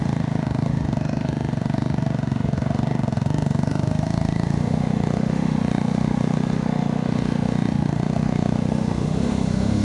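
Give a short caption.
Engine of the vehicle carrying the camera, running steadily as it drives.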